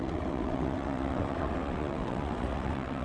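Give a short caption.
Road traffic: cars driving past close by over a steady traffic rumble.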